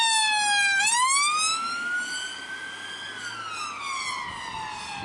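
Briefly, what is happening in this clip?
Emergency vehicle siren on a slow wail.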